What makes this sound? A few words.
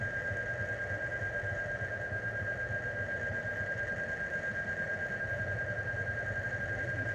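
bang and hiss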